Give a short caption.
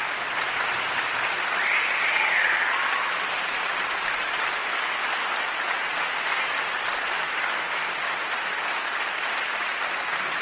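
Audience in a concert hall applauding, breaking out abruptly from silence and carrying on steadily.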